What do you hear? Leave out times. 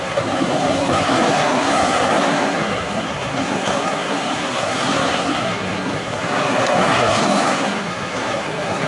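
Small sea waves breaking and washing up a sandy beach, the surf rising and falling as each wave comes in.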